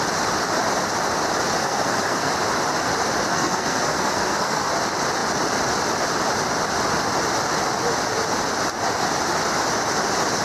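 Whitewater rapids of a canoe slalom course rushing steadily and loudly.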